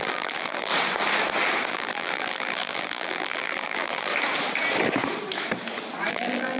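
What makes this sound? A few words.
applause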